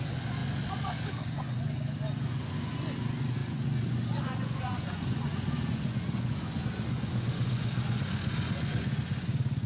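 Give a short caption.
Small motorcycle engines running steadily as scooters ride through a flooded street, with voices in the background.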